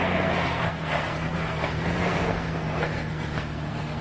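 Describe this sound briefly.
A Jeep Cherokee XJ's engine revving up and down as it crawls up a steep rock ledge, its pitch rising and falling under a loud steady rush of noise.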